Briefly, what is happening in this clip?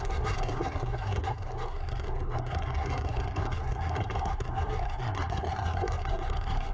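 Holden grey-motor straight-six in an open dragster, running at low speed under light throttle: a steady, loud engine note broken by a rapid, uneven crackle of exhaust pulses.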